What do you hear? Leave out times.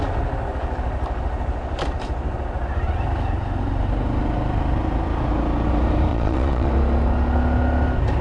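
Honda Monkey 125's single-cylinder four-stroke engine running while riding, its pitch rising and falling with the throttle, over a heavy steady low rumble.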